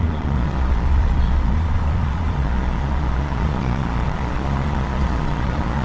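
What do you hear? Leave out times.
Curbside traffic ambience dominated by an idling coach bus.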